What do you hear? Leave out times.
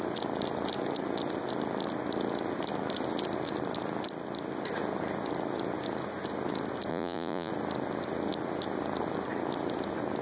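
Calico Manx kitten purring steadily while sucking on a blanket, with many small quick clicks from its sucking mouth.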